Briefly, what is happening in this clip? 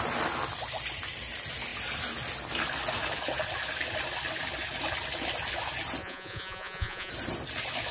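Water running steadily from an expandable garden hose into an inflatable paddling pool, a constant splashing hiss.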